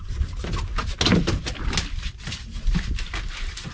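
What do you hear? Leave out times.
Wind buffeting the microphone on an open boat.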